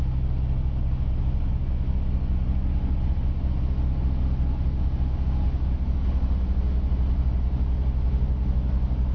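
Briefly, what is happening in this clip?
Diesel engine of a single-drum road roller working close by while it compacts fresh asphalt. It makes a loud, steady low drone.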